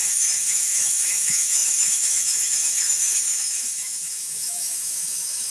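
A steady high hiss throughout, with faint soft squishes of boiled potatoes being crushed by hand in a steel bowl.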